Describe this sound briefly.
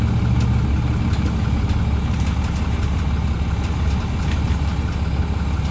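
Truck engine idling steadily, a constant low hum with no revving.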